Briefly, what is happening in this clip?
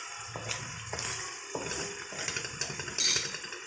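Onions and spices frying in oil in an aluminium kadai, sizzling, while a wooden spatula stirs and scrapes against the pan with scattered light knocks.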